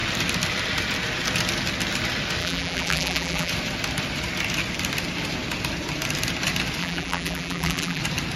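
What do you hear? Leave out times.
N scale model freight cars rolling past on the track: a steady rattle and hiss of small metal wheels on rail, with many fine clicks.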